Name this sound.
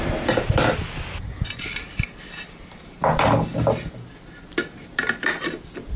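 film projector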